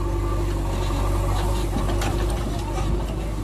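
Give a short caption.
Engine of a heavy vehicle running steadily.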